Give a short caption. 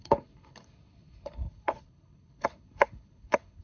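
Chef's knife chopping garlic cloves on a wooden cutting board.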